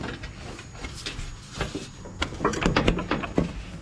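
Metal clinks and knocks from working the hanger pin and bracket of a zero-turn mower deck, several short clicks coming close together in the second half.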